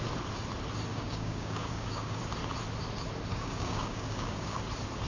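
Silicone spatula stirring and scraping dry flour and shortening in a mixing bowl: a faint, steady scratchy rubbing.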